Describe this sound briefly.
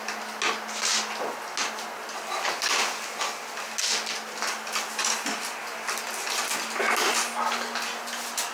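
Irregular sharp clicks and snaps of pliers working electrical wire at an overhead junction box, a few of them much louder than the rest. A faint steady low hum runs underneath.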